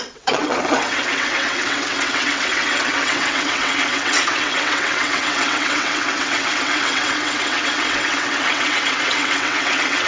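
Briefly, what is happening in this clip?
A few loud knocks.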